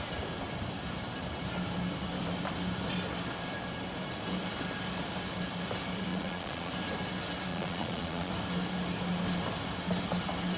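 Passenger train moving, heard from inside the carriage at the window: a steady rumble of wheels on the rails, with a low hum that comes and goes and a few faint clicks.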